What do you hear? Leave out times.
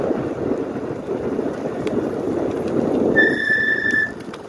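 Wind buffeting the microphone of a moving e-bike, a steady low rumble.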